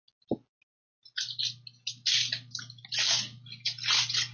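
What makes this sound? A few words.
card pack wrapper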